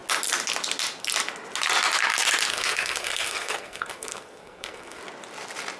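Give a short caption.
Plastic shrink-wrap crinkling and tearing as it is peeled off a bath bomb by hand, in irregular bursts.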